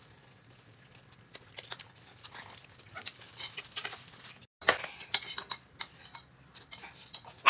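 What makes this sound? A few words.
dishes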